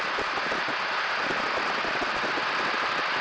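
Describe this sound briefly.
Biplane's engine and propeller running at high power, under a heavy rush of wind over the microphone.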